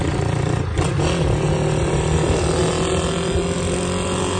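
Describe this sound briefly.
Motorcycle engine running under way with wind rumble.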